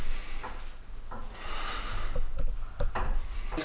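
A person working through pull-ups on a power-rack bar: two rushes of air about a second long, one near the start and one around the middle, with small knocks and rubbing from hands on the bar and the rack.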